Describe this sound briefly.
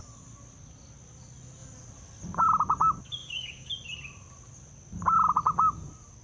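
Wild zebra dove cooing.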